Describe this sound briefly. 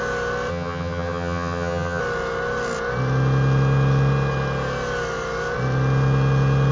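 Small electric disc sander, a Parkside 140-watt, running steadily while an epoxy resin piece is held against its 7000-grit pad for the final polish.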